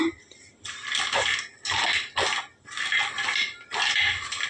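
Spatula stirring makhana, cashews and almonds around a metal kadai in a little hot ghee. The nuts rattle and the spatula scrapes the pan in repeated strokes, about one a second, starting about a second in, as the dry fruits are lightly roasted.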